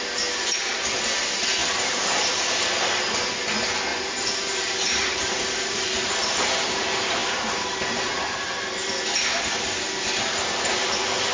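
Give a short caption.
Meurer automatic tray packer dry cycling, running empty with no product.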